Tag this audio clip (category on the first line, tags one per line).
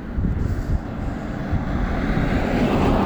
Sound effects > Vehicles
vehicle
traffic
car